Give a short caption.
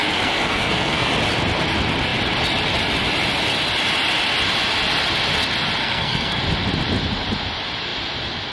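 CFR class 60 diesel-electric locomotive running under power as it moves passenger coaches, its engine and the rolling wheels heard over the rails.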